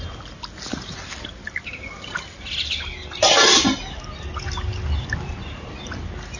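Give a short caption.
Birds chirping in short scattered calls, with soft water sounds from domestic ducks dabbling in a shallow muddy puddle.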